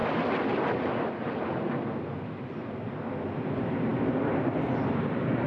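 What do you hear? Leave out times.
The Red Arrows' nine BAE Hawk jets fly over in formation with a loud jet roar.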